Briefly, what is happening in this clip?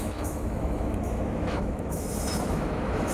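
Indian Railways WAP-4 electric locomotive hauling a passenger train past the platform.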